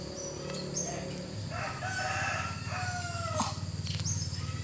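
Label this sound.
rooster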